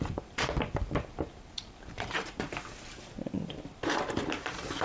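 Handling noise of paper and packaging: a few sharp clicks and knocks as a glossy paper flyer is handled and set down, then rustling from about four seconds in as hands reach into a cardboard box of foil snack pouches.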